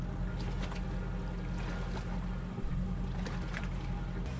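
A vehicle engine idling steadily, with a few light clicks and one sharp knock about three seconds in.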